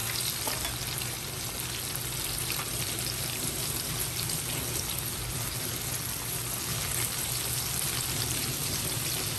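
Cornstarch-dredged chicken pieces deep-frying in a pot of hot oil: a steady bubbling sizzle.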